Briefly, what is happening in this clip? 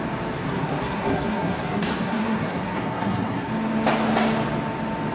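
Automatic container unloader and its conveyor belts running with a steady machine hum. Two or three short hissing sounds come through.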